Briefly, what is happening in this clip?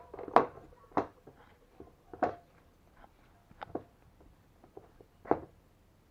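Hands kneading and squeezing a sticky lump of oatmeal dough in a bowl: irregular sharp slaps and squelches, about seven louder ones scattered through.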